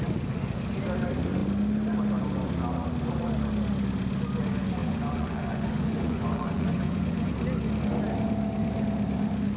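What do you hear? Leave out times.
Racing and classic car engines running at low speed and pulling away.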